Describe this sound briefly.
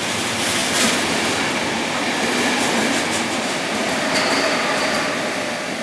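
Kowloon–Canton Through Train (KTT) coaches passing a station platform at speed without stopping.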